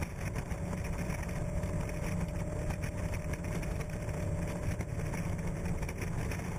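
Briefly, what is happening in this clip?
Loud, steady rush of wind and road noise on a vehicle-mounted camera at highway speed.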